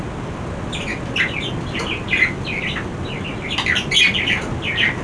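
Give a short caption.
Small birds chirping.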